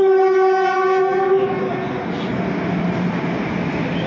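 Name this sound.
train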